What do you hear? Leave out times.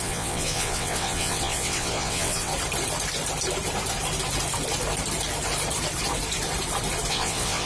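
Aquarium air stone bubbling steadily, with many small bubbles ticking and splashing at the water surface over a steady low hum.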